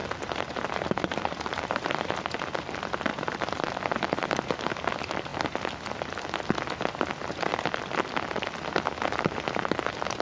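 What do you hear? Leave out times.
Rain pattering on fallen dry leaves: a dense, irregular patter of drops, with the odd louder single drop standing out.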